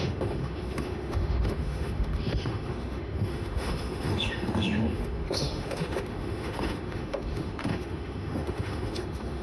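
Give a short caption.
Plastic strapping being pulled loose and a cardboard carton's flaps opened by hand: scattered rustles, scrapes and knocks, with birds chirping in the background.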